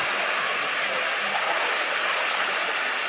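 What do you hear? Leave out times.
Small waves lapping on a pebble beach, a steady even wash of water noise.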